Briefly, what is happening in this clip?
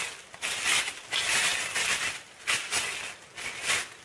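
Clear plastic packing bag crinkling and rustling as it is handled, in a string of short, irregular rustles.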